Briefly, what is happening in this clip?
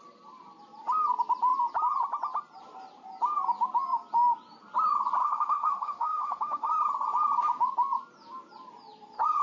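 Several zebra doves (perkutut) singing and answering one another.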